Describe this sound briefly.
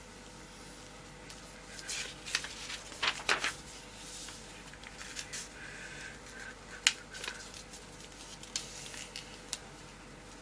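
A sheet of paper being folded and creased by hand on a tabletop: intermittent rustles, crinkles and taps.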